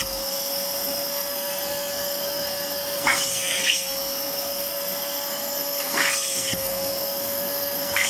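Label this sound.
vacuum cleaner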